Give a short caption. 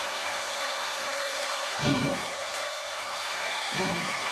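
Drywall screw gun motor running with a steady whine.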